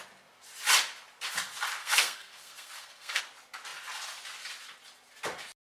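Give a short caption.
Paper being handled and crumpled at a desk.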